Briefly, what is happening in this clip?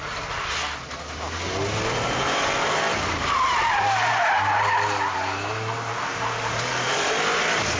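Toyota GR Yaris rally car with a turbocharged three-cylinder engine doing donuts around a pylon on tarmac. Its tyres squeal in three long drawn-out squeals, the last the loudest, while the engine runs at steady revs.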